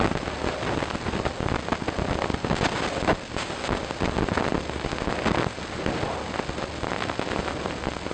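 Strawberry-cherry jam at a rolling boil, being stirred: irregular popping and spluttering bubbles over a steady hiss, during its last minute of boiling before it is done.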